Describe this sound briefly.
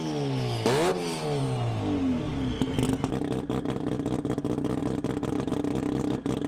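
Drag-race engines revving hard, their pitch swinging up and down again and again. After a cut.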